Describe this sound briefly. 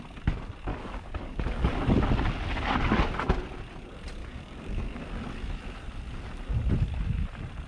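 Wind buffeting the microphone.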